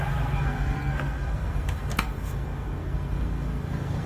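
Steady low hum in the workshop, with a few faint light clicks.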